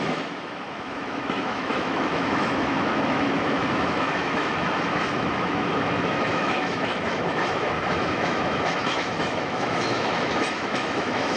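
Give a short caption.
Moving train heard from an open carriage window: a steady rumble of wheels on track with clickety-clack over the rail joints and a little wheel squeal.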